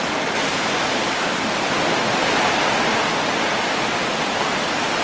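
Steady rushing noise of the open sea and wind seen from a ship's balcony, an even hiss with no separate wave breaks standing out.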